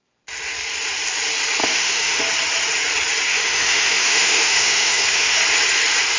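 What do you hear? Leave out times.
Sliced tomatoes sizzling as they fry with onions and green peppers in hot ghee and olive oil in a large metal pot, stirred with a wooden spoon.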